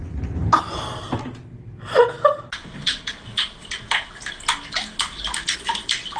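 A cat batting at the water of a filled bathtub with its paw: a quick, irregular run of splashes, about three a second, starting about two and a half seconds in. A couple of sharp knocks come first.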